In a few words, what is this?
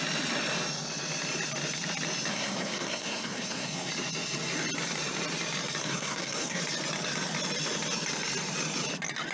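spray paint can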